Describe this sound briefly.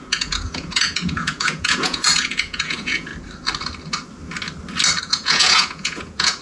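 Small metal hook picks clicking and scraping against a bicycle frame tube at a cable hole, in an irregular patter of short clicks and scratches, while fishing an e-bike motor cable out of the frame.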